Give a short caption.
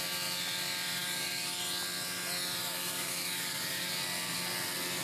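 Small motorcycle engines running in a large group ride.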